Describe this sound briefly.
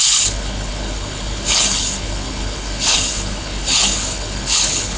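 Sound module of a Märklin H0 model steam locomotive pulling away.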